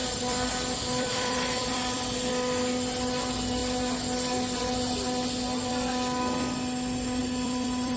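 CNC wood router spindle running steadily while its bit carves a teak wood door panel: a constant whine with even overtones over the hiss of cutting.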